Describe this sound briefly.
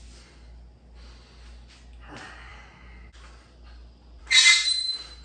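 A man's sharp, hissing exhalations, one with each rep of barbell curls, some with a whistling squeak in them.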